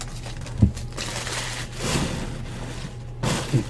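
Foil trading-card pack wrappers crinkling and tearing as packs are opened by hand, with a short thump about a second in. A faint, steady low hum runs underneath.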